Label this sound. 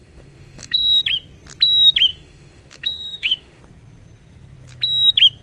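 prenjak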